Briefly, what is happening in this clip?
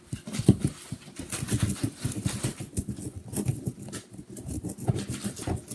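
Small plastic digging tools scraping and picking at moistened Treasure X sand blocks, a rapid, irregular scratching and crumbling.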